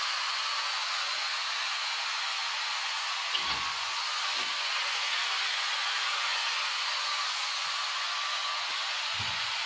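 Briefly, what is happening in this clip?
Steady, loud rushing noise of a running machine, like a fan or blower.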